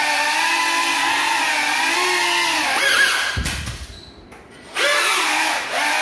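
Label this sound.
drone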